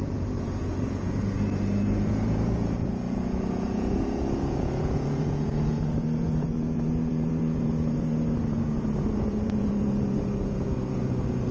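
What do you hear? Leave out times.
Honda VFR800X Crossrunner's V4 engine running under way, heard from on the bike, its note stepping up and down several times with throttle and gear changes, over steady wind and road noise.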